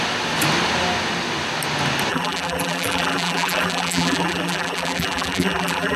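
Sparse computer keyboard keystrokes: faint clicks about a second apart over a steady hiss, with two louder knocks near the end.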